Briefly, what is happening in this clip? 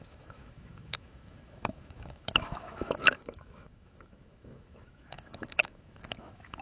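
Underwater sound heard from the camera.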